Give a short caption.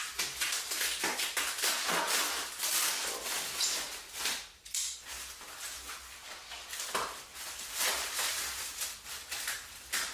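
Plastic packaging wrap crinkling, crackling and tearing as it is cut and pulled off a new seat, in irregular rustles and crackles throughout.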